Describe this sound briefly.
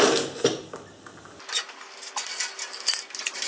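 Tools and metal being handled on a workbench.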